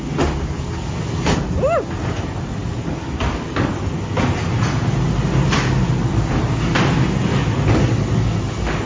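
A ghost-train car runs along its track with a steady low rumble and repeated clattering knocks, banging through the swing doors into the ride near the start. A brief rising-and-falling wail comes about one and a half seconds in.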